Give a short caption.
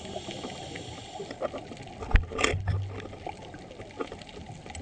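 Scuba regulator breathing heard underwater.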